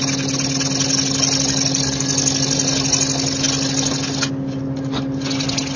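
Round file rasping back and forth against a brass knife fitting held in a vise, a fine dry scraping that pauses for about a second two-thirds of the way through, over a steady low hum.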